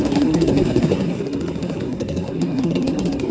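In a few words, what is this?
chainsaw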